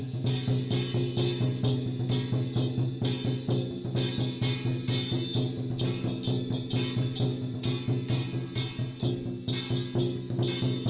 Pilgrimage group, In the temple